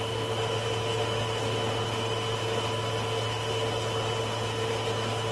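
Steady low hum and hiss from the cooling fans of a powered-on Tronxy XY2 Pro 3D printer standing idle, with a few faint steady tones and no motor movement.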